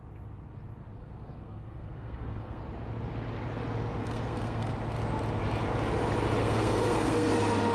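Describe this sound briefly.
SNCF BB 67400 diesel locomotive hauling passenger coaches passes at speed.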